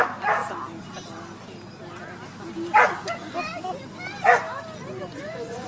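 Four short, loud animal calls over background chatter: two in quick succession at the start, one about two and a half seconds in, and one more a second and a half later.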